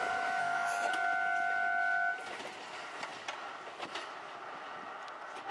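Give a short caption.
Railway level-crossing alarm sounding one unbroken, steady tone, louder than usual and sounding like a Meitetsu station-yard crossing rather than its normal alarm.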